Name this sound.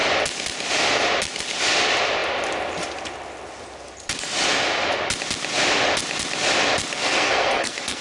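rifle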